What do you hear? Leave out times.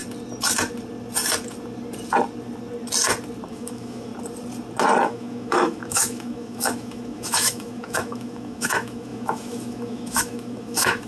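Kitchen knife chopping an onion on a plastic cutting board: sharp, irregularly spaced knocks of the blade on the board, with a few longer scraping sounds in between.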